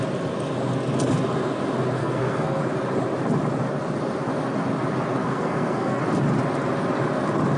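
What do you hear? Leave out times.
Steady road and engine noise of a car cruising at freeway speed, heard from inside the cabin.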